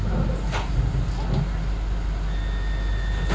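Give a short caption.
Yarra Trams E-class tram slowing to a stop, heard from inside the car.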